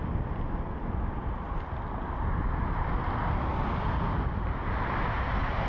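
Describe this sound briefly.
Steady wind rushing over a bicycle-mounted action camera's microphone, mixed with the noise of cars and trucks driving past in the next lanes.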